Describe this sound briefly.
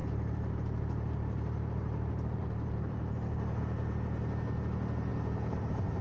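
Cummins ISL 9.8 diesel engine of a New Flyer D60LFR articulated bus running steadily at speed, heard from inside the cabin with road and tyre noise.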